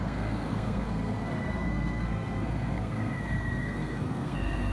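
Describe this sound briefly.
Bell 407 helicopter's turboshaft engine and main rotor running loud and steady, heard from aboard.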